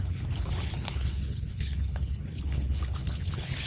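Steady low rumble of wind on the microphone, with a few faint ticks.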